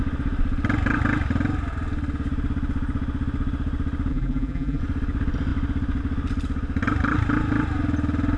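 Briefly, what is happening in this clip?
Quad bike (ATV) engine running on a gravel track as heard from the rider's helmet, the revs rising and falling.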